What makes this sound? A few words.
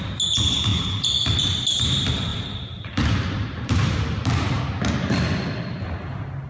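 basketball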